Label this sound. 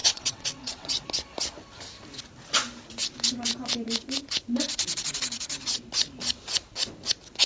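nail file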